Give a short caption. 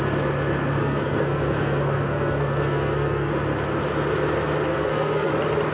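Motorcycle engine running steadily while riding at cruising speed, a constant low hum under road noise.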